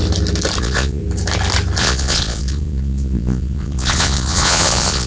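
Plastic snack bag of M&M's Popcorn crinkling in intermittent rustles as it is pulled open and handled, over a steady low hum.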